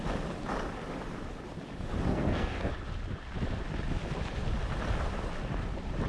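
Wind rushing over the microphone of a skier moving downhill, heavy and buffeting in the lows. Over it, skis hiss and scrape on the snow, swelling every second or two with the turns.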